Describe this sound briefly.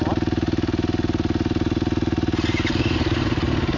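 Off-road motorcycle engine idling steadily.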